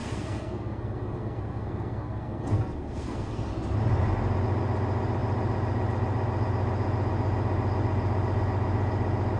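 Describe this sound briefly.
JR Shikoku 1000 series diesel railcar's engine idling.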